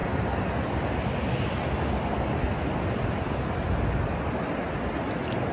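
Steady low noise, strongest in the bass, with no separate events.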